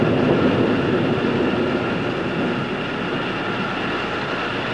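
Steady rumble and hum of power-plant machinery, slowly fading.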